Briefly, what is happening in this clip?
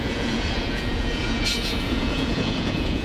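Double-stack container train's well cars passing close: steel wheels rolling on the rails in a steady loud rumble, with thin high ringing tones from the wheels over it.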